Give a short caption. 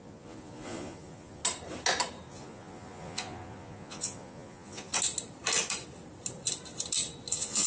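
Small metallic clicks, taps and clinks of hand tools and parts as a dirt bike's rear wheel hub and brake are worked on by hand, coming irregularly.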